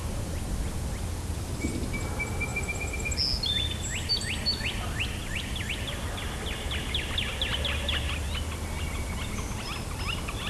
River Rd, Linn Grove, IN, USA - Wabash River sounds, River Road, near Linn Grove, IN
Wabash River sounds, River Road, Linn Grove, IN